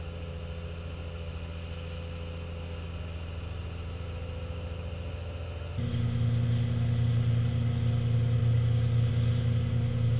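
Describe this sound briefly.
Engine of a Watermaster amphibious dredger running steadily, heard from on board the machine.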